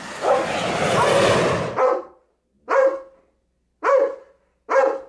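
Dog barking: a rough, noisy stretch of about two seconds, then four single barks about a second apart.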